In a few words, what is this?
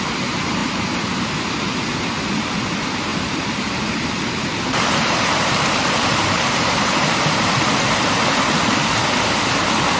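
stream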